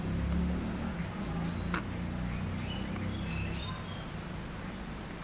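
Small birds chirping: two sharp, high, falling chirps about one and a half and two and a half seconds in, then a few fainter calls, over a steady low rumble.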